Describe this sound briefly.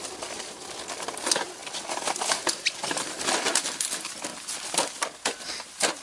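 Footsteps crunching on a gritty, snow-dusted road.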